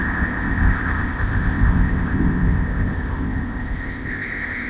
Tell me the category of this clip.
Soundscapes > Nature